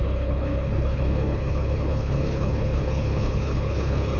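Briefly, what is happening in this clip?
Suzuki V-Strom 650 XT's V-twin engine running steadily as the motorcycle rides along a sand trail.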